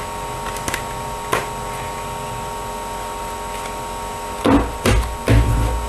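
A deck of Bicycle playing cards being cut by hand: one sharp click about a second in, then three louder clicks with soft thumps near the end, over a steady faint hum.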